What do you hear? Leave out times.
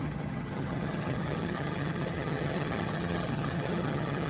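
Helicopter in flight, heard from inside the cabin: a steady, loud drone of engine and rotor with a few steady whining tones.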